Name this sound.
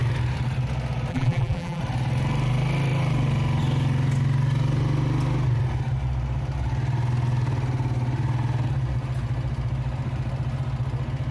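motorcycle engine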